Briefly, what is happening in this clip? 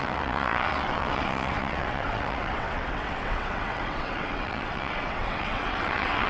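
Jet airliner engines running at an airport: a steady, loud rush of jet noise with a few brief swells.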